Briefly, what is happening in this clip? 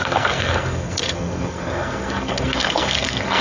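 A hooked crucian carp splashing and thrashing at the water surface as it is played in on a long pole rod, in several bursts.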